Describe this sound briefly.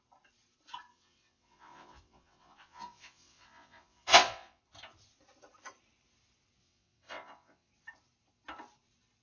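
Scattered clicks, taps and sharp snaps of plastic stake rails being seated into the pressed-steel bed of a restored Nylint toy truck.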